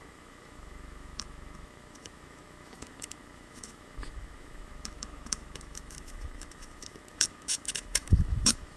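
Soldering iron tip and a solid wire scraping and ticking against a solder joint on a circuit board, working a heated plated hole to push out broken wire strands. Scattered light clicks and scratches, growing busier in the second half, with a dull knock among a cluster of clicks near the end.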